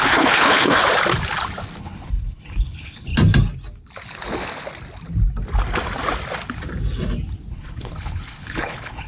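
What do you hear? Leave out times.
A fishing reel being cranked with light repeated clicking while a hooked fish is played in.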